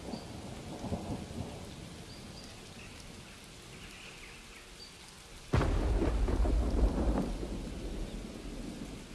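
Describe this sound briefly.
Thunderstorm recording: steady rain with rolling thunder.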